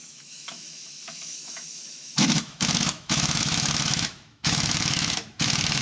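Impact wrench hammering in five short bursts, starting about two seconds in, as it runs down the nut on the band clamp of a truck's air brake chamber, seating the half can over a new service-brake diaphragm. Faint clicks of the socket being fitted come before it.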